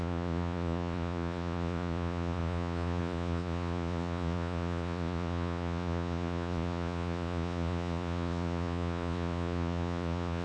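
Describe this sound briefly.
Heavy rain pouring down: a steady, even hiss with no breaks.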